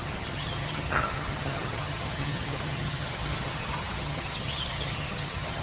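Outdoor ambience: a steady low rustle of wind and leaves, with a few short faint bird chirps and a brief low rumble about halfway through.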